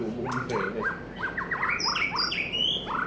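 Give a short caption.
A caged white-rumped shama singing a varied, continuous string of short whistled notes and pitch slides, mixed with sharp clicks.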